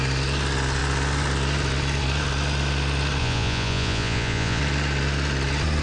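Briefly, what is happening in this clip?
BMW S1000RR's inline-four engine running at low, steady revs as the motorcycle rolls slowly along.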